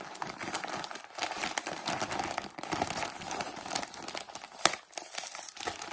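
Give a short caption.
Clear plastic bag crinkling and rustling as hands pull it open and handle it, with sharp crackles throughout.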